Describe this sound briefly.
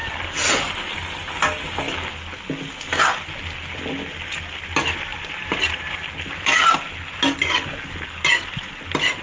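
Chicken and potato curry sizzling in a metal kadhai.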